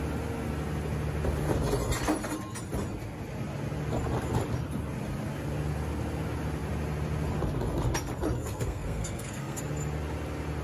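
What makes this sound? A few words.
garbage truck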